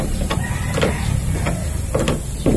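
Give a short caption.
Metal wrench clicking and tapping on the rear wiper arm's retaining nut as it is tightened in short strokes.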